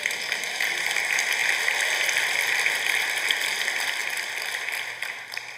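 Congregation applauding in a large auditorium, a steady patter of many hands that fades away near the end.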